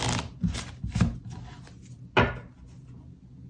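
A tarot deck being shuffled by hand: a rustle of cards, then a few sharp card strokes, the loudest about two seconds in, and the shuffling stops about two and a half seconds in.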